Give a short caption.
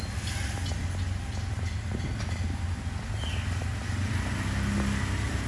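Steady low engine drone of an auto-rickshaw, heard from on board while riding in street traffic.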